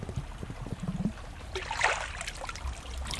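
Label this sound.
water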